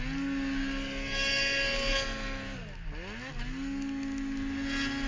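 Arctic Cat M8 snowmobile's two-stroke engine revving high and steady. About three seconds in it drops off the throttle and climbs straight back up, and it dips again at the very end.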